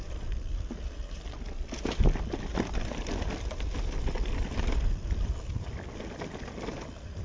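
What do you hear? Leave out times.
Cube Cross Race gravel bike rolling over a leaf-strewn forest dirt trail: a steady tyre rumble with bumps and knocks rattling the bike.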